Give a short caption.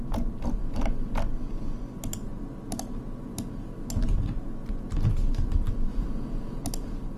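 Computer keyboard and mouse in use: irregular, sharp key and button clicks in small clusters, over a faint steady hum.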